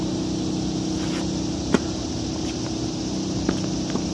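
Tennis ball struck by a racket with one sharp pop about one and a half seconds in, then fainter ball hits and bounces from farther off near the end, over a steady low hum and a high hiss.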